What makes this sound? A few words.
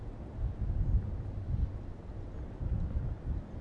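bird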